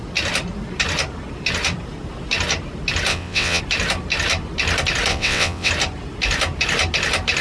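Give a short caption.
Longarm quilting machine sewing long basting stitches down the side of a quilt.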